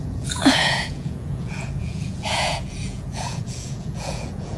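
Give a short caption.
A woman breathing hard in pain: a run of short, ragged breaths and sharp gasps.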